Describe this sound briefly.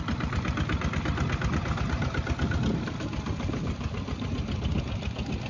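Single-cylinder diesel engine of a two-wheel walking tractor chugging steadily under load as it hauls a trailer of rice sacks through deep mud.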